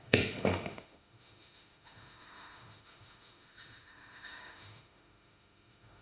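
A short knock about a third of a second in, then the faint, soft rasping of a manual toothbrush scrubbing a toddler's teeth.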